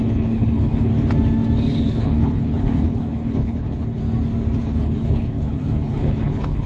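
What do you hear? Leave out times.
Engine and road noise of a moving vehicle heard from inside it.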